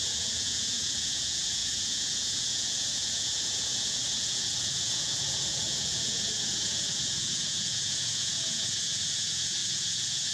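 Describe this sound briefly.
Steady, high-pitched drone of a chorus of insects.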